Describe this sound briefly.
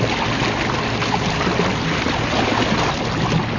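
Home-built electric outboard motor whining at a steady pitch under throttle, its pitch stepping slightly a few times, over water splashing and slapping against the paddle board and wind on the microphone.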